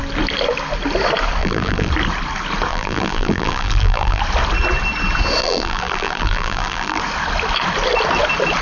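Small irregular splashes and trickling water from paddling a stand-up paddleboard on a river.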